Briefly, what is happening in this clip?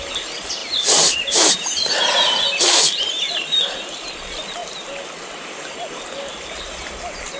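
Steady rushing of a mountain river with birds chirping.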